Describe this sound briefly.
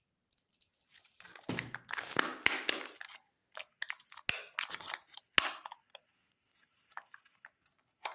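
Kinder Joy egg packaging peeled and torn open by hand: crinkling and tearing of the thin wrapper and plastic film in several bursts with pauses between, and a few sharp clicks.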